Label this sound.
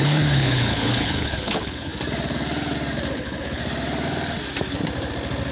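motorcycle engine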